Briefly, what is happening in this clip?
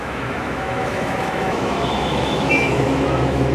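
A motor vehicle's engine running.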